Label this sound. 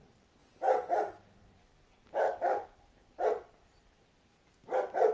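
puppy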